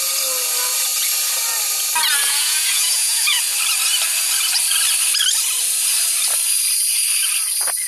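Small metal lathe running with a steady high whine as its tool cuts a spinning metal workpiece, with short squeals rising out of the cut several times. Near the end it grows quieter, with a couple of clicks.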